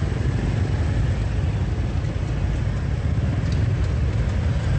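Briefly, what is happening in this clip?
Steady city road traffic noise, mostly a continuous low rumble.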